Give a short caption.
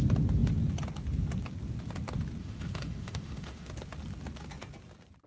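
Heavy rain in a thunderstorm.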